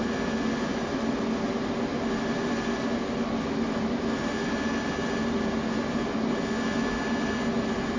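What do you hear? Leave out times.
TIG welding arc on mild steel at about 140 amps, a steady buzzing hiss as filler rod is fed into the puddle.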